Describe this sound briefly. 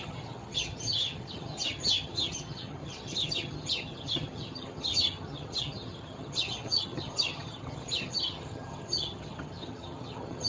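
Small birds chirping.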